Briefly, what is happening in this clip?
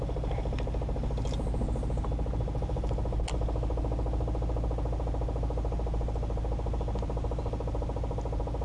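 A boat motor running steadily with a low, even hum, broken by a few sharp single clicks.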